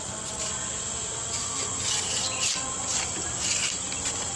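Insects buzzing in a steady high drone, with a few short sharp clicks in the middle, the sharpest about two and a half and four seconds in.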